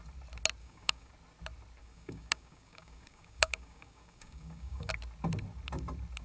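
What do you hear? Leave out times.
Someone moving about in an aluminium jon boat while playing a fish. Low knocks and rumbles come from the hull, and scattered sharp ticks come at irregular intervals.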